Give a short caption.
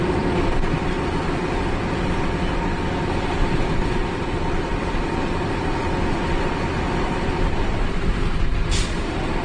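Diesel engine of a Vredo VT4556 self-propelled carrier running steadily while its raised bunker tips chicory roots into a lorry trailer, the roots rumbling as they fall.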